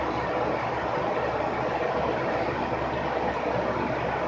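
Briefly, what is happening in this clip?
Steady faint hiss of room noise, with a few faint, soft ticks scattered through it.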